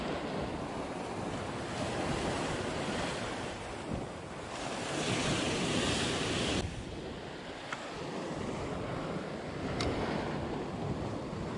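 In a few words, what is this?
ocean waves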